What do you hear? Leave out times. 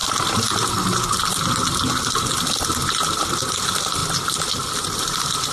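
Scuba diver's exhaled bubbles heard underwater.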